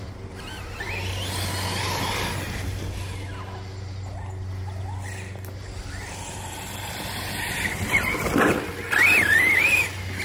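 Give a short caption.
Brushless motor of an Arrma Notorious RC truck (Spektrum Firma 4074 2050Kv on 6S) whining as the truck accelerates in bursts across grass, its pitch rising with each run.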